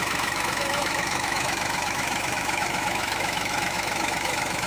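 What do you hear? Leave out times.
Tractor diesel engine running steadily, powering a tube-well boring rig that turns the drill pipes and pumps muddy water up out of the bore.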